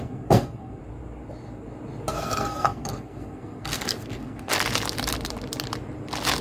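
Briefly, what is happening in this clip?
Metal candy tins knocked and clicked as they are handled and opened.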